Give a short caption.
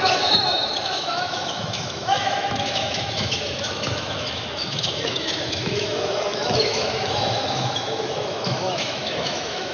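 Basketball game on a hardwood gym floor: a ball dribbling and bouncing, sneakers squeaking in short bursts, and players' indistinct shouts, all in a large gym hall.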